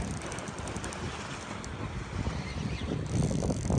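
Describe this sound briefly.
Shimano Stella spinning reel being cranked to retrieve a lure: a fast run of fine, even clicks that comes and goes in several spells.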